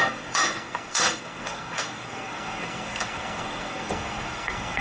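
Steel wrench clinking against the alternator rotor nut and its holding tool on a 1971 Honda CB350 engine as it is fitted on: three sharp metallic clinks in the first second and a half, then a few fainter taps.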